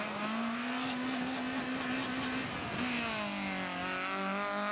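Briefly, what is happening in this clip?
Small hatchback rally car accelerating hard, its engine revving up and dropping back with several quick upshifts.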